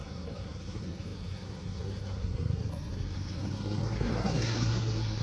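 A motor vehicle's engine running with a steady low hum, growing louder about three and a half seconds in as it passes close by, then easing off near the end.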